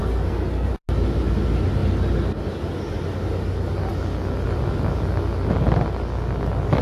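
Steady low rumble of a moving vehicle heard from inside the cabin: engine and road noise. The sound cuts out completely for an instant about a second in. Two brief louder sounds come near the end.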